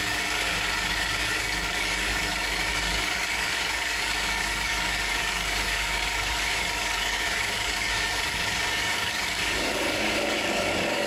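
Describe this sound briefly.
Small metal lathe running steadily, its motor and gear train giving a constant whine with several fixed tones.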